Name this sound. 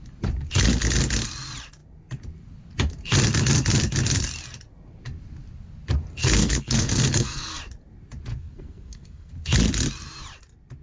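impact wrench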